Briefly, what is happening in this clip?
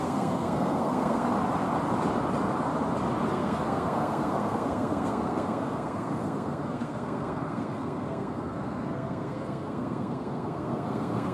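A long container freight train running past on a railway bridge.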